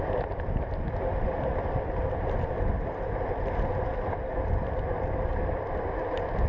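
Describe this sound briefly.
Steady rush of wind buffeting a bicycle-mounted action camera's microphone, mixed with the hiss of road-bike tyres spraying over a rain-soaked road.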